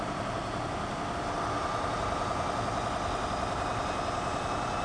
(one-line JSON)
{"title": "Flughafenstraße, Lemwerder, Germany - Old marine diesel engine", "date": "2018-01-23 19:59:00", "description": "40-year old marine diesel engine, recorded in engine room at different regimes\nVieux moteur diesel marine", "latitude": "53.16", "longitude": "8.62", "altitude": "2", "timezone": "GMT+1"}